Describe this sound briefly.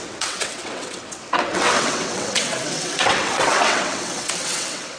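Thick red chili kimchi seasoning paste scraped with a metal scraper along a stainless steel tray and slopping into a plastic tub: irregular wet scraping with sharp metal clicks and knocks now and then.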